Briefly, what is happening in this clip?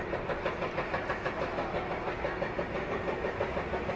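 Busy city street and plaza ambience: a general din of people and traffic.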